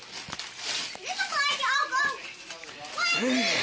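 Young children's excited voices and squeals, several at once, with a louder cry near the end, over wrapping paper crinkling and tearing.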